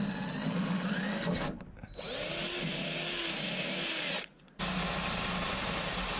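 Power drill spinning a step drill bit through the sheet-metal body panel of a school bus, cutting dry without oil, the bit squealing against the metal. The sound breaks off abruptly twice, and the last stretch is a steadier drill sound.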